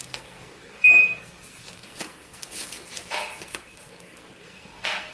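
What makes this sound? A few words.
barcode scanner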